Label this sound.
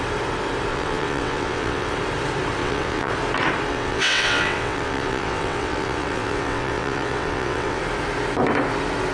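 knocks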